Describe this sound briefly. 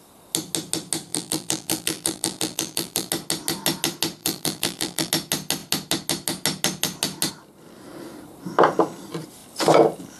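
A ball-peen hammer tapping a socket to drive a ball bearing onto the shaft of a lathe live centre.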